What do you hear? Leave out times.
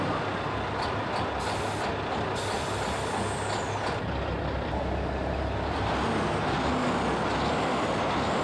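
Steady heavy vehicle running noise.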